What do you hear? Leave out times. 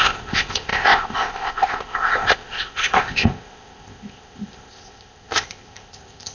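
Cardboard and plastic razor packaging being opened by hand: rustling, tearing and clicking for most of the clip.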